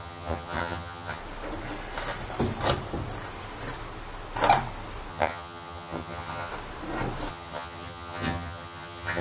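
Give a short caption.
Steel knife and fork clinking and scraping against a frying pan and a ceramic plate while a roast goose is lifted out and cut: scattered light taps, a few louder knocks among them.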